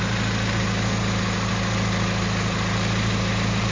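Mitsubishi Lancer 4G92 inline-four engine idling steadily while it warms up with the radiator cap off, the cooling system being bled of air after a thermostat install.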